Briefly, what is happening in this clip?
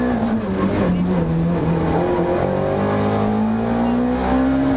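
Renault Clio FA7 rally car's four-cylinder engine at full effort, heard from inside the cabin, its pitch climbing and falling as it accelerates, shifts and brakes.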